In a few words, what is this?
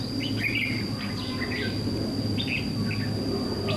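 bulbul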